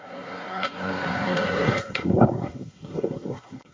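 An electric power tool motor running with a steady whine that cuts off abruptly about halfway through. It is followed by irregular knocks and scrapes.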